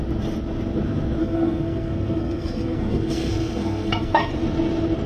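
Small electric blower fan on a metal fan-assisted cookstove running with a steady hum over the burning fire. About four seconds in, a clay lid clinks down onto the clay pot, a couple of short knocks.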